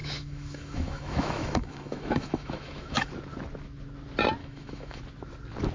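Footsteps crunching on railroad ballast rock, irregular steps with a few sharper crunches, over a steady low hum.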